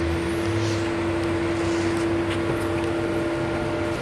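Steady low background hum with a faint, single steady tone that stops about four seconds in; no distinct tool or impact sounds.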